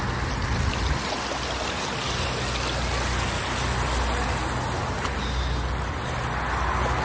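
Seawater lapping and sloshing against the rocks of a breakwater, with a low rumble of wind on the microphone that eases briefly about one and a half seconds in.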